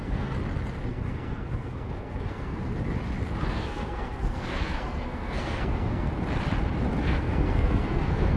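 Wind buffeting the action-camera microphone over the rumble of inline skate wheels rolling on asphalt, growing louder as the skater picks up speed downhill. Brief hisses come about once a second in the middle.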